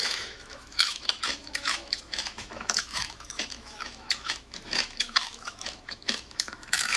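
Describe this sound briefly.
Close-up mouth sounds of eating shrimp: biting and chewing, a rapid, uneven run of wet smacks and sharp clicks.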